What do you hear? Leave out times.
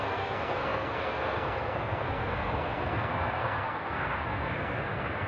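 The four Europrop TP400-D6 turboprop engines of an Airbus A400M Atlas during landing and rollout.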